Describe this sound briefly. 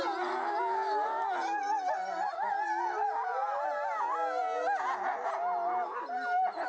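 Gray wolf pack howling in chorus: several long, overlapping howls rising and falling in pitch.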